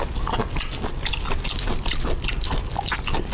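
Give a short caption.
Wet chewing, biting and shell crunching of raw-marinated black tiger prawns: a steady run of short crackly clicks.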